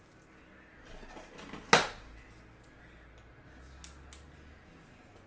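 Trading cards and card holders being handled on a desk: a brief rustle, then one sharp snap about one and a half seconds in, and a couple of light taps near the end.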